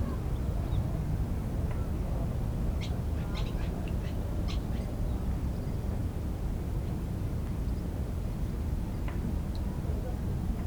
carillon in the distance
the city, the country & me: july 27, 2012